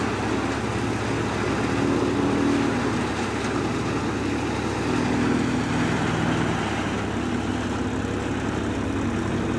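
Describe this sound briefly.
Tractor engine running steadily, driving a hitched chaff cutter that chops green fodder stalks and blows the chopped fodder up its delivery pipe.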